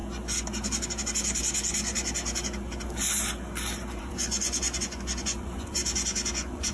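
A marker scribbling quickly back and forth on paper while colouring in a cutout: a faint, fast, even run of scratchy strokes.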